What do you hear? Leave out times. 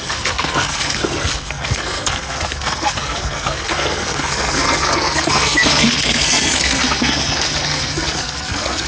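Muddy water running and splashing as a puppy paws a channel through wet mud.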